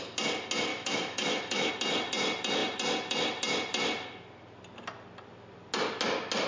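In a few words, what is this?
hammer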